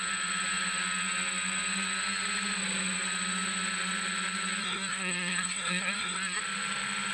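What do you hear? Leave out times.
F550 hexacopter's six motors and propellers whining steadily in flight, heard from the onboard camera.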